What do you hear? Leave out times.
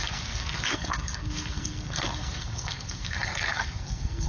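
Hands digging and scooping in wet mud and shallow water: irregular squelches, small splashes and trickles.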